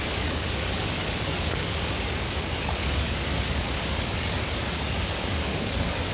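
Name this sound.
waterfall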